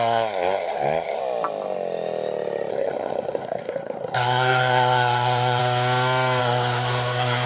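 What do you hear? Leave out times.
A Stihl 070 two-stroke chainsaw rips ulin ironwood lengthwise into planks, its engine running steadily at full throttle under load.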